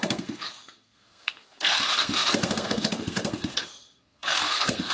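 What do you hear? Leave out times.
161QMK four-stroke single-cylinder scooter engine started and running, cutting out several times and catching again, on its first start after standing a long time.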